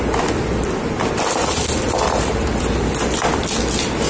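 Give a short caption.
Dry sand-and-cement pieces being crumbled by hand, giving irregular gritty crunches with a few sharper cracks. Powder and grains hiss as they sprinkle onto a pile.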